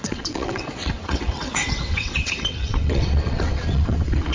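Tennis ball struck by rackets and bouncing on a hard court during a rally: sharp hits, the loudest about a second in and again past the middle, with birds chirping and a low rumble.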